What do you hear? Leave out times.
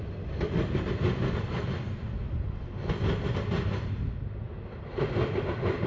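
A freight train of empty flatcars rolling past.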